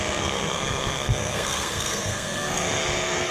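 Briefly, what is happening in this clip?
Corded electric hair trimmer buzzing steadily as it cuts hair, its pitch dipping briefly a few times.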